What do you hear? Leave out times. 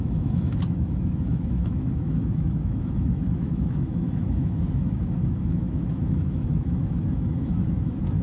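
Steady low rumble of an airliner's engines and airflow, heard inside the passenger cabin during the approach, holding even in level and pitch.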